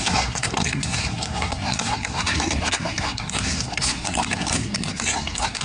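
Irregular wet clicks and smacks of a golden snub-nosed monkey chewing and picking at a soft orange fruit, heard close up over a steady low rumble.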